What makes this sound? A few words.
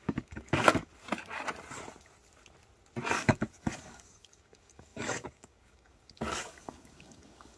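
snow shovel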